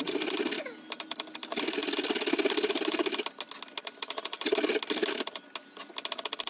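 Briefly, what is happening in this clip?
Dried coconut rasped on a four-sided steel box grater standing in a steel bowl: a run of quick, rhythmic scraping strokes.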